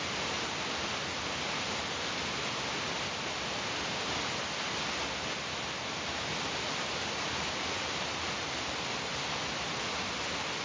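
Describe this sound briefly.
Creek waterfall pouring over rocks and logs: a steady, loud rush of falling water.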